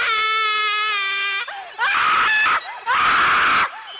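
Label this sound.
scream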